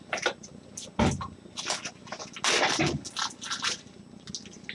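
Irregular small clicks, taps and rustles of objects being handled, with a sharp knock about a second in and a longer, louder rustle a little past the middle.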